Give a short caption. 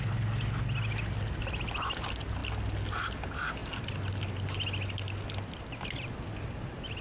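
Two-week-old Muscovy ducklings peeping.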